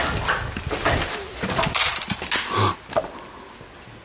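Dry grass and weeds rustling and crackling as someone pushes through them on foot, in quick irregular snaps that thin out near the end.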